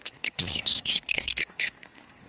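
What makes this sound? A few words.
keyboard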